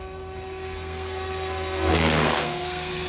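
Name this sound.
RC helicopter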